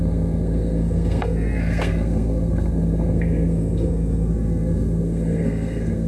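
Steady low hum of room noise, with a few faint short clicks about one to one and a half seconds in.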